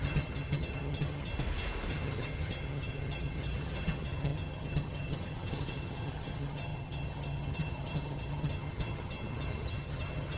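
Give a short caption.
Freight train's railroad tank cars rolling past: a steady low rumble of steel wheels on rail, with irregular thuds and clicks as the wheels cross the rail joints.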